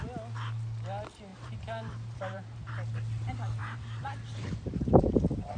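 A Boxer dog whining in short, wavering pitched calls over a steady low hum, then a cluster of sharp, louder bark-like outbursts about four and a half seconds in.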